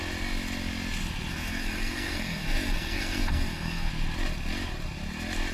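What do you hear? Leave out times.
Dirt bike engine running on a trail ride, its pitch rising and falling with the throttle.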